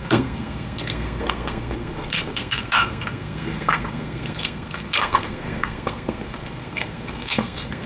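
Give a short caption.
Snow crab leg shells cracking and snapping as they are broken apart by hand.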